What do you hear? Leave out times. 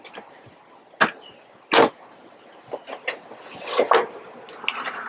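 A front door and a wall-mounted mailbox being handled: a series of separate sharp clicks and knocks.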